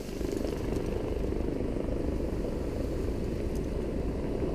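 Helicopter running steadily, a low even rumble.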